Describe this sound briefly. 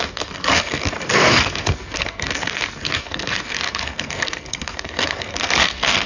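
Brown paper mailer envelope being torn open and crumpled by hand: continuous crinkling and crackling.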